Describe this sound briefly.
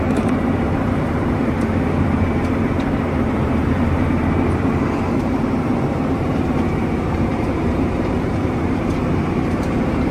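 Large farm tractor's diesel engine running at a steady pitch while driving across a field, heard from inside the closed cab as an even low drone.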